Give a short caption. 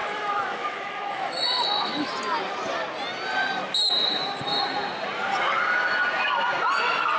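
Coaches and spectators shouting over one another in a large hall during youth wrestling bouts.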